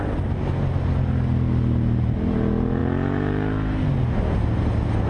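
Motorcycle engine running steadily under way. Its pitch climbs for about a second and a half in the middle, then drops sharply about four seconds in.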